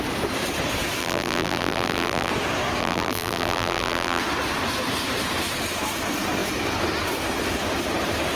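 Freight train of tank cars and hoppers rolling past close by: the steady noise of steel wheels running on the rails.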